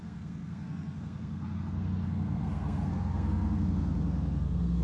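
A low, pulsing engine drone that grows steadily louder over the first few seconds and then holds.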